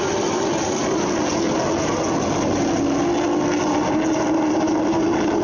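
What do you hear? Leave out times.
A pack of late model stock cars racing on an oval short track, their engines running loud and steady.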